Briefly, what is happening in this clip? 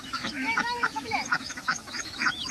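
Large flock of domestic ducks quacking continuously as they feed, many short calls overlapping into a steady chatter.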